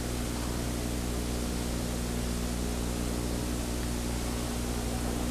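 Steady hiss with a low electrical hum underneath, unchanging throughout, with no other sound.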